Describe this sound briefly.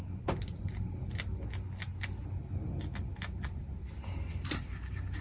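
Light, irregular clicks and taps from small tools and parts being handled at a workbench, about ten in all.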